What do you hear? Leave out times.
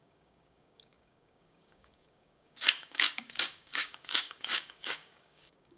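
Knife chopping and mashing raw peeled shrimp into a paste on a plastic cutting board, the blade knocking sharply on the board, with a plastic glove crinkling.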